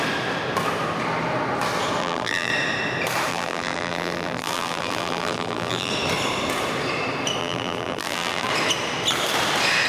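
Badminton doubles rally: rackets striking the shuttlecock in sharp smacks, with short high squeaks of shoes on the court floor. Under it is the steady background noise of a large sports hall with games on other courts.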